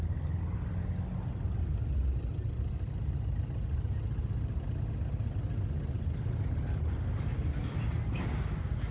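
Motorcycle taxi ride heard from the pillion seat: a steady low rumble of engine, road and wind on the microphone, with a few short knocks about seven and a half to eight and a half seconds in.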